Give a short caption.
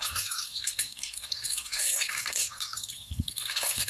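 Water from a garden hose spray nozzle splashing and dripping in irregular spatters as a capuchin monkey's hand blocks the spray.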